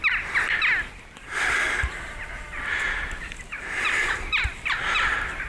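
Crows cawing faintly, several short calls spread through the moment.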